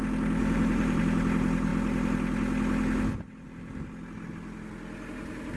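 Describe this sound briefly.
Kubota KX040 mini excavator's diesel engine running at idle.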